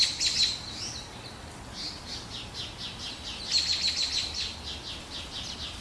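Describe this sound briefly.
Small songbirds chirping faintly.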